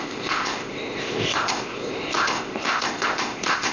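Handheld nail gun firing a dozen or so sharp shots, one after another, driving nails through the metal ferrules of whitewash brushes into their wooden handles. The shots come irregularly, closer together in the second half.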